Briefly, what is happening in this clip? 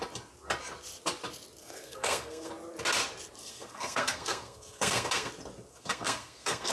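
Irregular clicks and knocks from a portable butane camping stove being handled at its gas-canister compartment.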